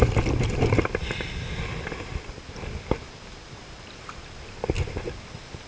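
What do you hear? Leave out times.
Wind rumbling on the microphone and choppy water lapping against a kayak, with scattered light knocks and splashes from handling at the water's surface.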